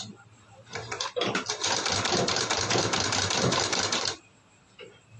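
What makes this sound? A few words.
sewing machine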